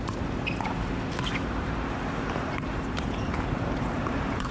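A pickleball rally: paddles hitting the hollow plastic ball with sharp pops, about five clear strikes a second or so apart, the loudest near the end, over a steady outdoor background hum.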